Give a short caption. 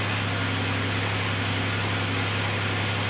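2004 Pontiac Grand Prix engine idling steadily while it warms up after a cold start: an unchanging low hum with a hiss over it.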